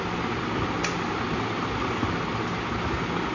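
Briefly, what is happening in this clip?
Steady mechanical hum of room noise.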